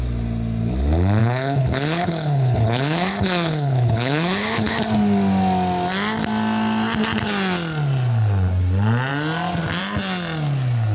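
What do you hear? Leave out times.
Suzuki Baleno's four-cylinder engine revved through a freshly welded aftermarket racing exhaust.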